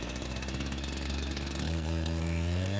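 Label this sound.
concrete saw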